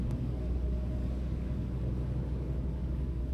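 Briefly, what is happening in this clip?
A steady low rumble.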